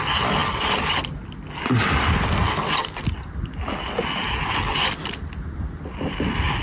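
Small mechanical clicks and scrapes from a fishing kayak and its gear, with water sounds, and a single knock about two seconds in.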